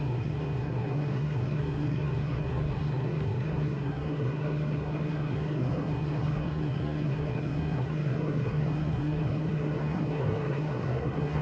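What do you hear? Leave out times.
Triumph Thruxton 1200R's parallel-twin engine breathing through Arrow headers and Meerkat mufflers, heard from on the bike while cruising. The engine note holds at a steady pitch and volume, with no shifts or revving.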